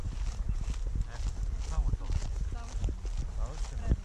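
Quick footsteps through grass while wind rumbles on the camera microphone, with faint distant voices in the middle.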